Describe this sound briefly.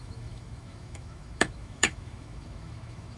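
Mosaic hammer (marteline) striking stone against a hardie set in a wooden block, cutting tesserae.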